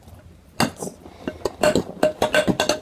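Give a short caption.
A spoon clinking and knocking against a large mixing bowl as slime is stirred.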